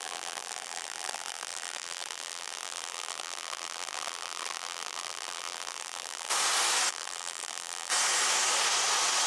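Dyson Supersonic hair dryer with its diffuser attachment running at raised power: a loud, steady rush of air blowing onto hair. Just after the start there is a brief high rising whine as the power is turned up.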